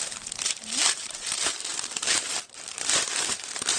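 Plastic packaging crinkling and rustling in irregular bursts as a folded silicone pet food mat is unwrapped from its clear plastic bag.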